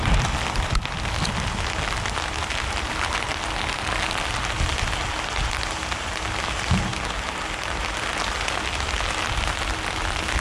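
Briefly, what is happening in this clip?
Steady, dense pattering of water, like rain falling on a surface, with a few dull thumps now and then.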